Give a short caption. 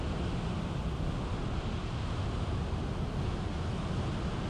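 Waterfall in heavy flow heard close up: a loud, steady rush of whitewater plunging into a churning pool, deepest at the low end.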